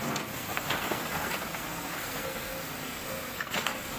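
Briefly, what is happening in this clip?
Heavy diesel engines of a hydraulic excavator and a loaded dump truck running steadily. A few short knocks and scrapes come as the excavator bucket works among the rocks.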